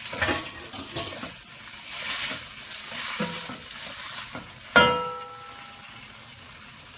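Spaghetti and vegetables sizzling in a wok while being stir-fried and tossed with a spatula, with scrapes and knocks of the spatula against the pan. The loudest sound is a sharp, ringing clank of the spatula striking the wok a little past halfway.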